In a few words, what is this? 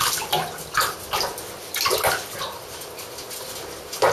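ferret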